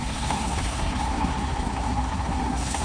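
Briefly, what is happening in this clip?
Home-built bandsaw mill sawing lengthwise through a teak slab.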